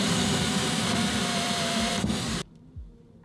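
Handheld power drill with a twist bit boring through a wooden worktop: a couple of short trigger blips, then a steady run of about two and a half seconds that stops suddenly.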